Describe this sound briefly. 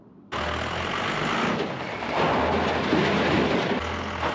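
Dodge D250 pickup with its Cummins diesel, driven.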